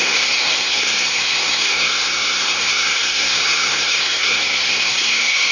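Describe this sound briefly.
Xenon HPW2160 cordless pressure washer running steadily with a high whine, its water jet hissing on wet floor tiles as it sprays off moss.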